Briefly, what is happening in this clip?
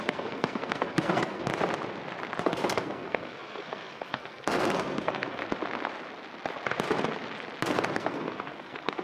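Aerial fireworks shells bursting one after another in a dense run of bangs and crackle.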